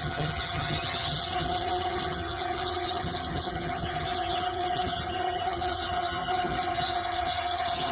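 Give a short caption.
CNC router spindle routing a star outline into a wooden cylinder turned on the rotary axis: a steady whine with a constant rough cutting noise from the bit in the wood.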